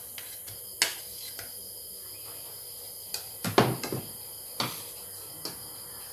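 Scattered clinks and knocks of a spoon and bowls being handled while fruit is spooned into a clay mortar. The loudest is a thump about four seconds in. Under them is a steady background hiss with faint insect chirring.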